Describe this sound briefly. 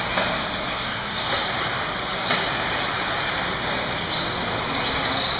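1/10-scale 4x4 RC buggies racing on a dirt track.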